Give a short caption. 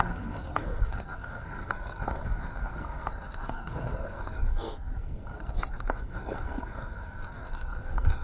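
Fishing reel being cranked to retrieve a topwater lure.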